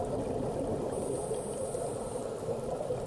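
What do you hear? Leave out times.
Underwater scuba breathing through a regulator: a steady bubbling rush of exhaled air.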